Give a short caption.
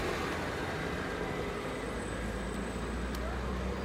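Street traffic: a road vehicle passes.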